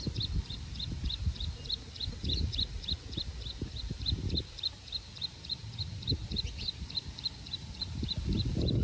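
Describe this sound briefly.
Wind gusting on the microphone in a grassy field.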